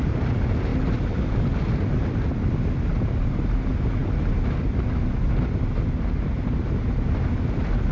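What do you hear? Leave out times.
Steady wind buffeting on the microphone of a camera moving along a street, with a low, even rumble underneath.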